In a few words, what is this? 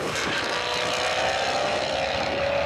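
race car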